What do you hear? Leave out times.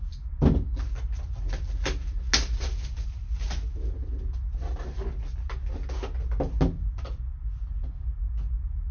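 Cellophane shrink wrap crackling as it is torn off a sealed trading-card box, with irregular taps and scrapes of cardboard boxes being handled, over a steady low hum.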